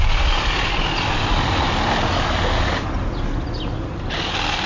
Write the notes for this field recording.
A man using a chainsaw in his garden. Cars passing in the street, Recorded with a Zoom H1n.